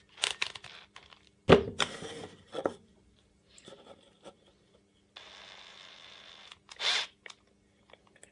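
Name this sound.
drill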